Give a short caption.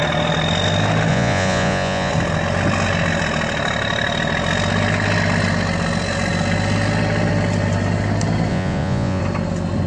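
Diesel engine of a cane truck loaded with sugarcane and towing a loaded cane trailer, running steadily at low revs as it pulls slowly across the field. A thin high whine sits above the engine.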